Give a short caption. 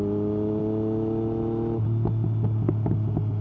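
Yamaha MT-09 SP's inline three-cylinder engine through an Akrapovic exhaust with the dB killer removed, pulling with the revs climbing steadily.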